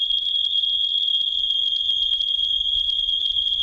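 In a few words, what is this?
tone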